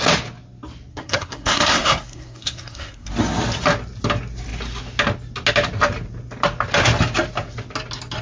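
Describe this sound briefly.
Plastic side cover of a Samsung CLP-365W colour laser printer being pried off with a screwdriver and pulled away: irregular plastic clicks, snaps and knocks as its latches release.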